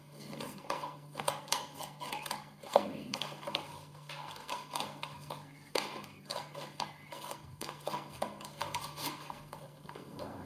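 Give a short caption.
Scissors cutting down a thin plastic tub, giving irregular sharp snips and crackles of the plastic, with a faint steady low hum underneath.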